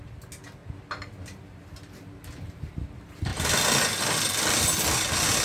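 Metal parts clinking and knocking as the engine block is handled. About three seconds in, a loud, steady hissing rush with a low rumble starts abruptly from a workshop machine.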